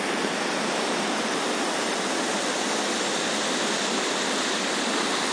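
Steady rush of water from a swollen mountain stream in flood, an even roar with no break.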